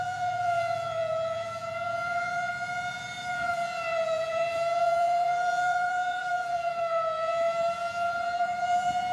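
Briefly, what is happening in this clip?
Rotating outdoor warning siren being tested.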